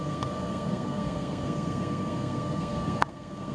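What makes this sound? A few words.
machinery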